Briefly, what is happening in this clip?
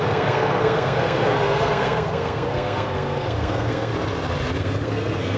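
A pack of open-wheel modified dirt-track race cars running together, their engines a loud, steady blended drone whose pitch wavers as the cars speed up and ease off through the turns.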